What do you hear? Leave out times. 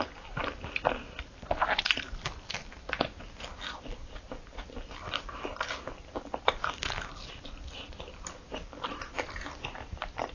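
Biting into and chewing a dense bagel sandwich filled with green-onion egg mayonnaise. Many short wet mouth clicks and smacks, with louder bites now and then.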